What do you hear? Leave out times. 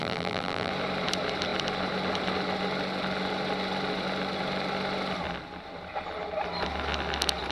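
Go-kart engine running steadily, heard from a camera mounted on the kart, with road and wind noise.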